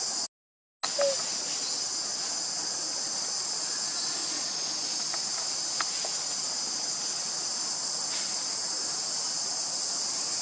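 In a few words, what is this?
insects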